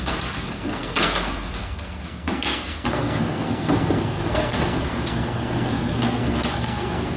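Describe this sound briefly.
Framed artworks being pulled apart by hand: a string of sharp cracks, rips and clatters as mat board, cardboard backing and frame pieces are torn and dropped.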